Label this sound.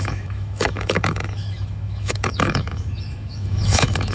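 knocking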